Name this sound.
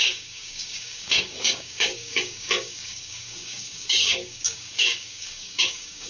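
frying pan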